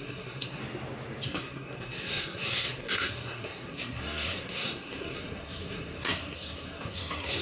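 Crisp pani puri shells crackling as one is handled, dipped and eaten, with two sharp cracks, the louder one about six seconds in, over a low steady hum.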